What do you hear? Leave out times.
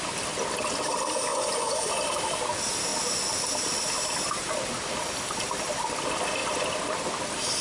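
Scuba diver breathing through a regulator underwater, heard through the camera housing.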